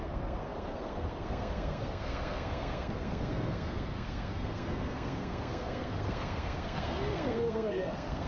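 Ocean surf washing onto a rocky shore, a steady rush of breaking waves and foaming water, with wind on the microphone. A voice is briefly heard near the end.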